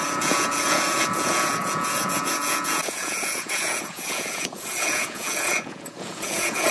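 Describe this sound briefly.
BURT wood lathe running while a hand-held turning tool cuts a spinning laminated wood blank: a rough scraping hiss broken by frequent short catches and lifts of the tool.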